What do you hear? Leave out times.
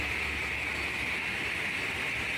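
Truck running: a steady low engine rumble under a constant hiss.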